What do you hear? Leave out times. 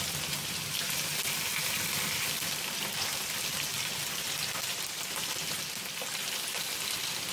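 Ginger sizzling in hot oil in a wok as a spatula stirs it.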